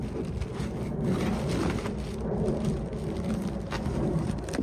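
Packaging rustling and scraping as a new tool bag is unboxed and handled, with two sharp knocks, one about two seconds in and one near the end.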